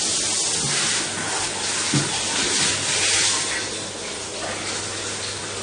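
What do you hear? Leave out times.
Water running steadily in a small bathroom, an even hiss, with a few brief knocks.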